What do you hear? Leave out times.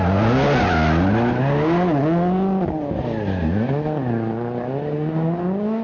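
Rally cars driven hard through corners, one after another: engines revving up and dropping back again and again as the drivers brake, shift and accelerate, with tyres skidding.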